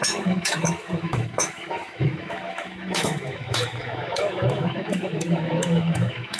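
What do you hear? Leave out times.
Food-stall kitchen clatter.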